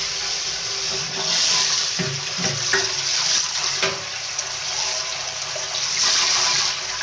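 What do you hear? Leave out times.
Water churning and sloshing in the tub of a 1940–1950 Hoover wringer washing machine while it runs a wash, with a steady hum underneath.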